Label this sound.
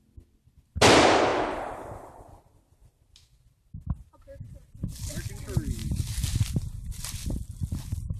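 rifle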